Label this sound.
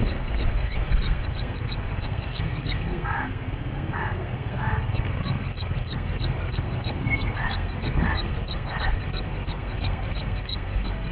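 animal call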